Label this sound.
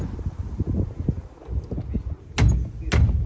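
cordless drill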